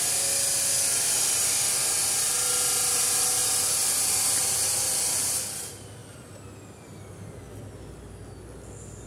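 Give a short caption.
Compressed air hissing loudly and steadily, with a faint wavering whine underneath.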